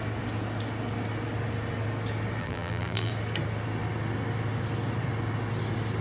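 A knife slicing a burger on a metal plate, with a few light clinks of blade and plate against the metal, over a steady low hum of kitchen equipment.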